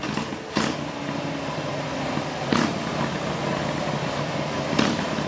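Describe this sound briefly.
Harley-Davidson 96 cubic inch air-cooled V-twin on stock pipes making a wide-open-throttle pull on a chassis dynamometer.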